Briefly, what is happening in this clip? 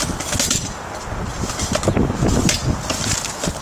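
Handling noise from a handheld camera being carried around: scattered sharp clicks and knocks over a low rustle.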